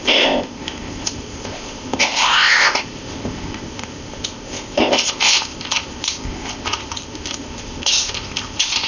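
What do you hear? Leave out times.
LEGO pieces handled and fitted together by hand: irregular clicks, taps and short scrapes of small plastic parts and thin metal train axles on a tabletop.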